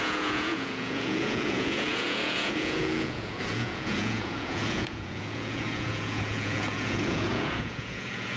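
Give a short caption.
Lifted mud-truck engines rumbling with throttle blips.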